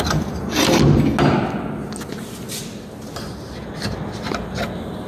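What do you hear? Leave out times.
Sliding bolt and metal door being worked open by hand.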